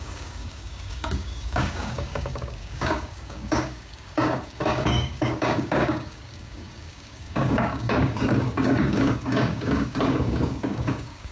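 A utensil knocking and scraping against a nonstick frying pan as mushrooms in sauce are spooned out of it onto a serving platter. There are scattered knocks at first, then a quick run of scraping and clinking that cuts off suddenly near the end.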